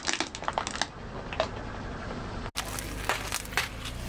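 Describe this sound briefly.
Car tyre rolling over small plastic toy cars, a rapid run of sharp cracks and snaps as the plastic breaks, over the car's low engine hum.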